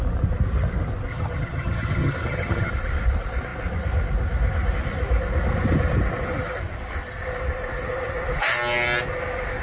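Scania V8 truck engine running as the truck drives past, then one short blast of a truck air horn about nine seconds in, the loudest sound.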